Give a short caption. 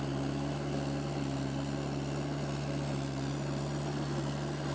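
Mahindra tractor diesel engine running steadily while puddling with cage wheels.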